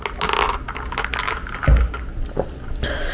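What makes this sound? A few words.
drinking straw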